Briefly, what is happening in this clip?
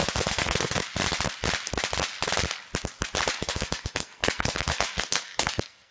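Ground firework fountain crackling.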